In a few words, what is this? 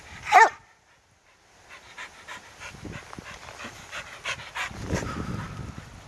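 dog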